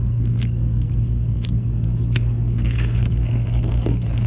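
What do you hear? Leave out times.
A few small sharp clicks.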